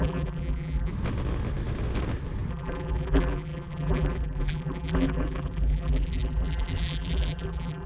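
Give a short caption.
Wind rumbling over the camera microphone and tyre noise as a road bike rolls over pavement, with scattered knocks and clicks from bumps in the surface.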